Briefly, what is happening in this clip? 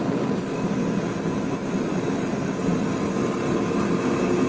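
Royal Enfield Classic 350's single-cylinder engine running steadily at about 60 mph, with wind rush on the helmet mic. It grows gradually louder.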